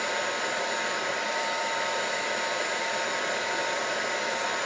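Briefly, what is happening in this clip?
Handheld electric dryer switched on and blowing steadily, a rushing fan noise with a steady whine over it, drying wet watercolor paint on paper.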